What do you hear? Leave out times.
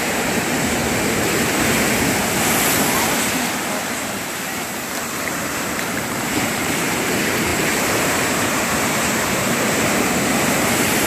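Sea surf breaking close by and washing up over sand and around rocks, the rush of water swelling and ebbing with each wave.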